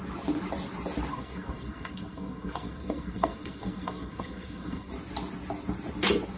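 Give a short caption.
Metal spoon stirring thick mango purée in a pan.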